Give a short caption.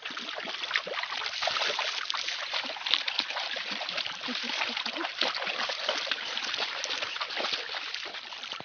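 Bare feet wading through shallow, muddy stream water: a run of sloshing, splashing steps.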